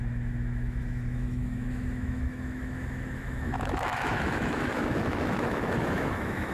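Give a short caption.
Moving car heard from inside the cabin of a BMW 3 Series: a steady low engine drone.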